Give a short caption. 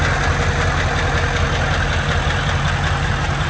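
Chevrolet Silverado 3500HD's turbo-diesel V8 idling steadily, with an even diesel clatter.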